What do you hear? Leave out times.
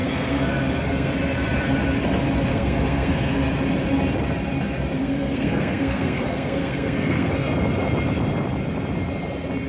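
Freight train of covered hopper cars rolling past close by: a steady loud rumble of steel wheels on the rails, with clacking of the wheels over the rail joints.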